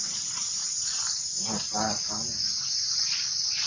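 Steady high-pitched insect chorus, with a short voice-like call about two seconds in.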